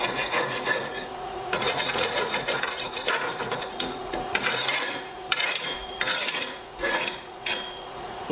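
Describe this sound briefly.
Stick welding arc crackling steadily as a 1/8-inch 7018 electrode burns down, run from an Everlast iMig 200 inverter welder, with a steady hum underneath. The crackle changes character several times through the stretch.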